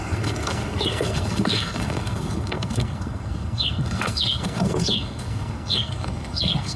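Plastic PCV valve being worked into a tight rubber grommet: scattered faint clicks and rubs, with short high chirps several times.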